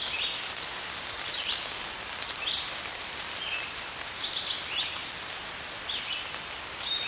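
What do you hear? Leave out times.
Steady rain falling on leaves, with birds singing throughout in frequent short, high chirps and phrases.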